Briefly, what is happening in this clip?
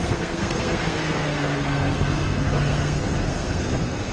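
IAME Cadet kart's single-cylinder two-stroke engine heard onboard at racing speed.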